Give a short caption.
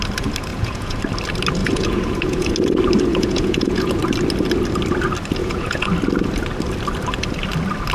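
Water heard with the microphone under water: irregular bubbling and gurgling, with many scattered sharp clicks.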